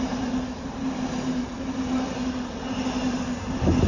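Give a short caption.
Freight train sounds.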